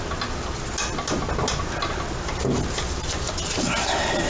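Sparse, irregular light metallic clicks and taps as a long alternator mounting bolt is worked out of the alternator bracket on a small-block Chevy, with a soft rubbing scrape near the end.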